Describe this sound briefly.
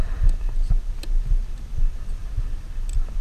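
Wind buffeting the microphone in an uneven low rumble, with a few light, sharp clicks scattered through it.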